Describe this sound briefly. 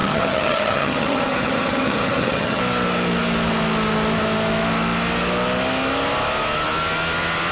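Honda CBR600RR's inline-four engine at high revs, with a steady rush of wind noise.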